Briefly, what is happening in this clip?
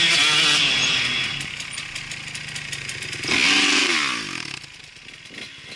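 Motocross bike engine running hard on the track, its pitch climbing and falling again and again as it revs through the gears.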